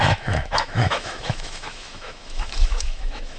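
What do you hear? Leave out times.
A leashed hunting dog panting and whimpering, with short bursts of rustling in the undergrowth.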